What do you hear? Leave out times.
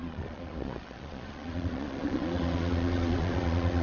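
B-class diesel locomotive.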